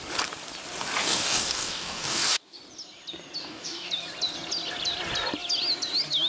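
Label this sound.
insects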